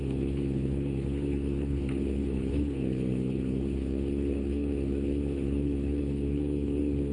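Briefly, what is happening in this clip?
Off-road vehicle's engine running at low, steady revs as it crawls over a rocky trail, picked up close from the hood.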